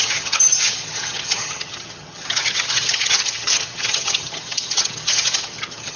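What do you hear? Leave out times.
Glossy newspaper flyers crinkling and rustling as a baby grabs, crumples and mouths them, in irregular bouts with brief lulls.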